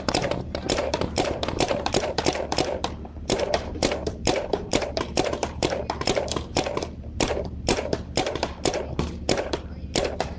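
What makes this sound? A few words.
paintball gun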